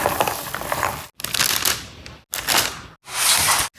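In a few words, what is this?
cookie dough mixing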